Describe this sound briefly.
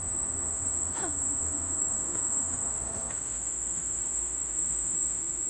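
Insect chorus: one steady, high-pitched drone that holds without a break.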